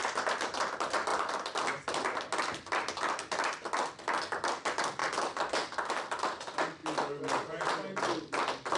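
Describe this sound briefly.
A roomful of people clapping their hands in applause. It starts suddenly just after the opening and keeps going.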